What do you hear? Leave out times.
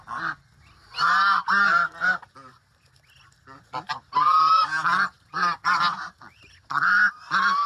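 A flock of domestic geese honking and calling over one another while feeding.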